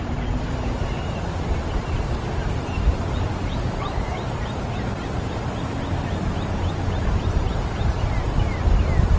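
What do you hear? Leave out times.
Outdoor wetland ambience.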